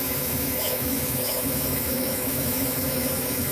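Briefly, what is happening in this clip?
Delta 3D printer running mid-print: its stepper motors whir with a fluttering, uneven pattern as the effector moves, over a steady steady fan hiss and a low hum.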